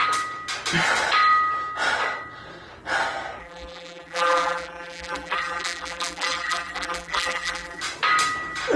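A man breathing hard through a set on a cable machine, with a sharp exhale on each rep. A faint high whine comes and goes with the strokes, and near the end comes a loud grunt that falls in pitch.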